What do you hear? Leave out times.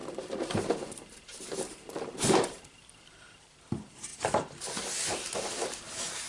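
Cardboard marker storage box being handled as its tight lid is worked off.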